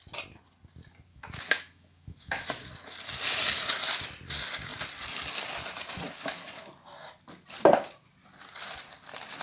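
White wrapping paper being unfolded and pulled open by hand, crinkling and rustling. There are scattered crackles at first, then continuous rustling for several seconds, and one short, louder sound near the end.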